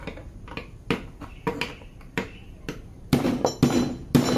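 Metal car door check clamped in a bench vise being tapped to seat its parts tight: a string of sharp metallic knocks, coming faster and louder with a slight ring in the last second and a half.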